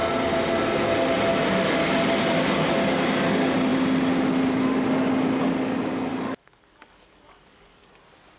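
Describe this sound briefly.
S-Bahn Stuttgart electric multiple unit running past the platform close by.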